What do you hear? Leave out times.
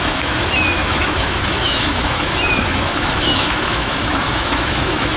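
Birds chirping at a backyard feeder.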